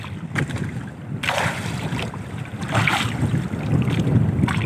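Wind buffeting the microphone and sea water sloshing against a wooden outrigger boat's hull, with a few brief swishes about one and a half and three seconds in as a fishing handline is pulled in hand over hand.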